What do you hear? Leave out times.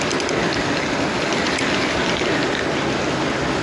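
Steady hiss of outdoor background noise.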